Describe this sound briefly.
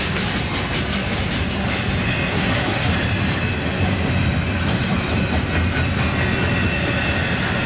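Double-stack container freight train rolling past in a steady rumble of wheels on rail, with occasional faint clicks.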